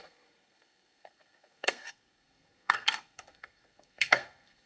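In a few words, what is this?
CD player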